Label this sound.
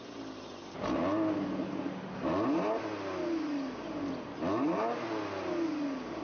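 car exhaust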